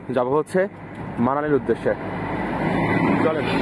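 A road vehicle approaching along the road, its engine and tyre noise building steadily through the second half, heard under a man's voice.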